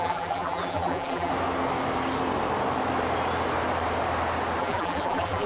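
Woodland ambience: a steady, even hiss with faint, scattered high chirps.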